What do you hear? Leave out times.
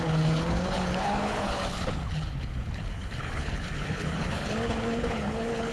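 In-car sound of a Saab turbo-engined autocross car racing on a dirt oval. The engine climbs in pitch under acceleration on each straight and falls away when lifting off for the turns, several times over. Tyre and track noise runs underneath.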